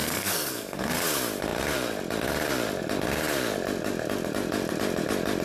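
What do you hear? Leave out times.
Two-stroke chainsaw engine running.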